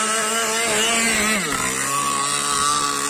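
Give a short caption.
Zenoah G2D two-stroke petrol engine of a radio-controlled speedboat running at high revs.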